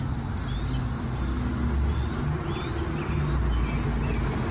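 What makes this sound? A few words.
engine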